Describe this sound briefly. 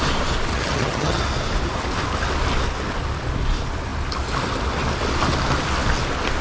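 Small waves washing and splashing against the boulders of a rock jetty, in gentle surges, with wind rumbling on the microphone.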